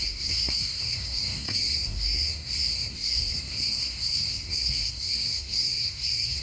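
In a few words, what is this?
insects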